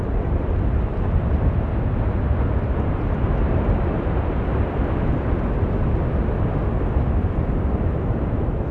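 Erupting volcanic vent throwing out lava: a steady, deep rushing noise, heaviest in the bass, beginning to fade near the end.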